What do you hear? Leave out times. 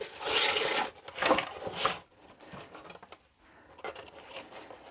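Backpack fabric rubbing and rustling as elastic shock cord is pulled through the webbing loops on its front, in several irregular bursts of scraping.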